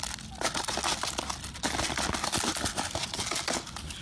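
Mute swan feeding from a plastic tub of seeds: rapid, irregular clicking and rattling as its bill scoops the seeds against the plastic.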